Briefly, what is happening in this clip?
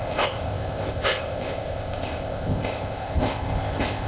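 A road vehicle running steadily as it drives along, with a low engine hum.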